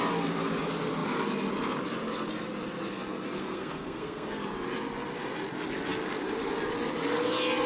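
Super late model stock car V8 engines running at racing speed around the short track. The sound swells near the start and again near the end as cars go by, with a dip in between.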